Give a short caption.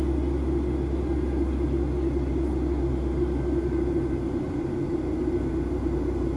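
Cabin noise of a Boeing 737-800 in flight, heard from a seat by the wing: a loud, steady low rumble of its CFM56 turbofan engines and the airflow, with faint higher engine tones held over it.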